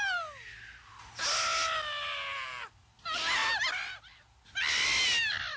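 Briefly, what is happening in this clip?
A run of loud, high-pitched screams, about five in quick succession.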